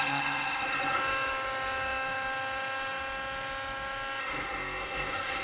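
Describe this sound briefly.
T-Rex 600 nitro RC helicopter in flight, its OS 50 Hyper two-stroke glow engine with a Hatori performance muffler running as a steady high whine.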